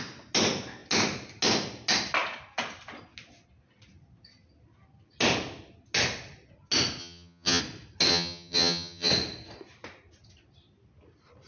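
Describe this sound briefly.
Hammer blows breaking up an old plastered brick wall for renovation.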